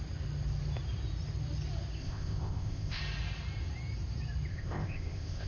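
Outdoor ambience of insects droning steadily at a high pitch over a low wind-like rumble, with a brief rustle about two and a half seconds in and a few short chirps after it.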